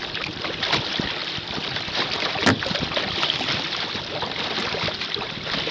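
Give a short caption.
Water splashing and slapping against a small boat's hull as it moves through choppy water, with wind buffeting the microphone. Many sharp splash ticks sit over a steady rush.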